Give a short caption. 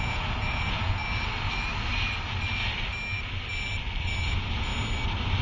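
Paragliding variometer beeping repeatedly.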